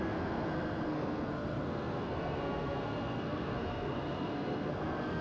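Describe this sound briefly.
Ultra-micro electric RC biplane's motor and propeller whining in flight, the pitch rising and falling several times with the throttle. Heavy wind rush over the tail-mounted camera's microphone runs under the whine.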